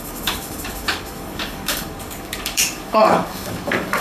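Felt-tip pen scratching across a workbook page in a handful of short strokes while colouring in a picture.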